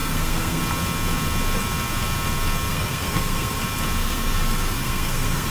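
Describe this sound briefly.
Steady electrical hum: a stack of faint, unchanging tones over a low hiss, with a few faint ticks.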